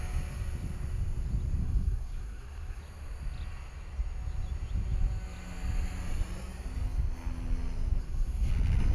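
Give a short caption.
Electric RC helicopter (HK-450, a T-Rex 450 clone) in flight through a tight loop.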